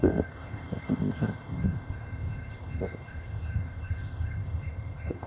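Railroad grade-crossing bell ringing in a steady repeating pattern as the crossing gates come down, over a low steady rumble with a few soft thumps of wind on the microphone.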